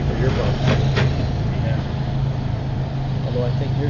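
A vehicle engine idling with a steady low hum. Two sharp clicks come about a second in, with faint voices in the background.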